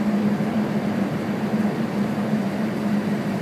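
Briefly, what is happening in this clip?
Steady running noise inside the passenger cabin of an E4 series double-decker Shinkansen travelling at speed: a constant rushing rumble with a steady low hum.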